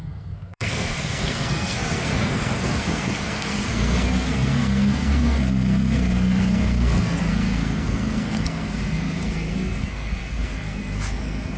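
Wind buffeting the microphone over a steady open-air hiss, starting abruptly about half a second in and strongest about halfway through.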